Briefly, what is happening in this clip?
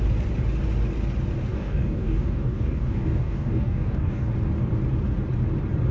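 Steady low road rumble of a car driving on a two-lane country road, tyre and engine noise heard from inside the car.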